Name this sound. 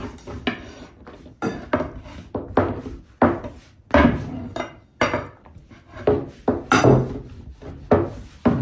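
rolling pin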